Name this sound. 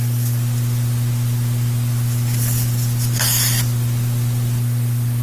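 embroidery thread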